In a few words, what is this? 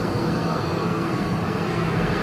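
camera shutter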